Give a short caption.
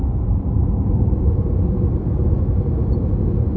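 Steady road and tyre rumble inside the cabin of a moving car, with quiet talking now and then.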